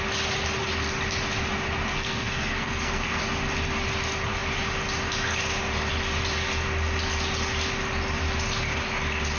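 Water spraying from a shampoo basin's hand-held shower head onto hair during a rinse, a steady hiss, with a steady hum underneath.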